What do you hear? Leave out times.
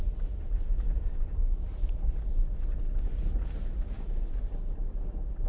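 Low, steady rumble of a vehicle moving slowly along a rough dirt track.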